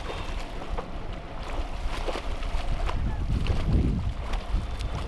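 Water splashing and slapping as people bathe in a lake, over heavy wind rumble on the microphone, with voices in the background.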